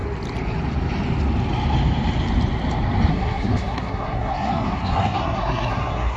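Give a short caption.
Heavy trucks crossing a long concrete road bridge, a steady rumble of engines and tyres that grows louder as they come nearer.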